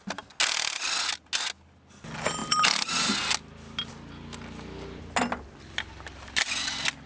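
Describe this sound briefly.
Cordless impact wrench hammering in a series of short bursts.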